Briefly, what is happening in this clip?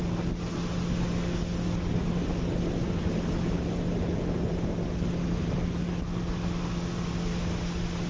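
Small motorboat's engine running at a steady pitch while under way, with wind and rushing water behind it.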